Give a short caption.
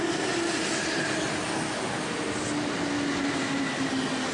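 Kintetsu red-and-white commuter electric train passing at speed on the near track.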